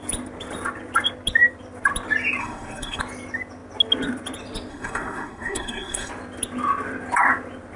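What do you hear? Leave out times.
Gloster canaries in a wire cage giving short, scattered chirps and calls, mixed with light clicks and scratches from the birds moving about the cage.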